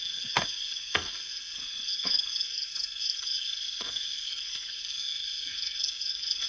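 Insects chirring: a steady high-pitched drone with runs of a higher pulsed chirp, about four pulses a second, coming and going on top. A few faint short knocks sound now and then.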